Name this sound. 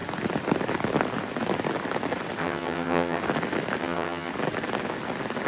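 rain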